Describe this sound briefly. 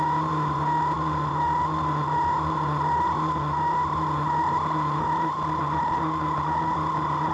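Mazak manual lathe turning a 17-4PH stainless steel workpiece: a steady machine running sound with a high tone that wavers slightly in pitch over a low steady hum.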